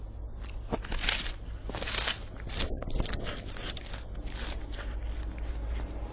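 A cat biting and chewing a dried fish treat: a quick run of sharp, crisp crunches, loudest from about a half to four and a half seconds in.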